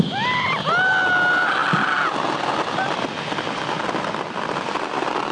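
Fireworks going off close by: a couple of sharp bangs at the start, high rising shrieks about half a second in, then a dense, steady crackling from crackle-effect shells.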